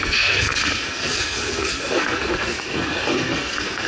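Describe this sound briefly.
Skis sliding and scraping over packed, tracked snow on a downhill run.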